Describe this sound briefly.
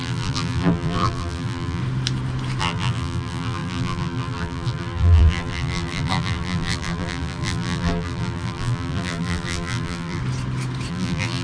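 Kitchen knife cutting and scraping through a Korean rockfish along its bones on a plastic cutting board, with scattered clicks and a few sharper knocks, over a steady low hum.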